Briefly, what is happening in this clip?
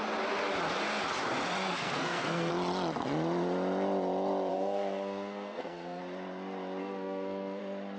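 Rally car engines revving hard on an icy stage. The note climbs, drops with each gear change or lift of the throttle, and climbs again, swelling as a car comes close.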